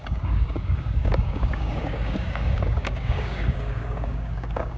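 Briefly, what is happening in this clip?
Skateboard wheels rolling over a concrete skate bowl, a continuous rough rumble that swells and fades as the skater carves, with sharp knocks scattered throughout.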